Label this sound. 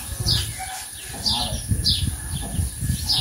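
bird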